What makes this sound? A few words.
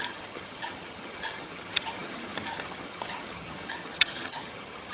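ticking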